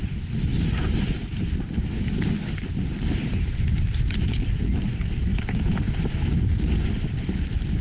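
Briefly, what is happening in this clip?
Skis running downhill through snow, with wind buffeting the microphone: a steady, wavering low rumble and hiss.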